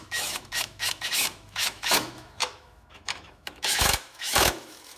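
Cordless 20-volt power driver run in a string of short trigger bursts, spinning down and tightening the nuts on a lawn tractor's belt idler pulleys. The last two bursts, about three and a half and four and a half seconds in, are the loudest as the nuts seat tight.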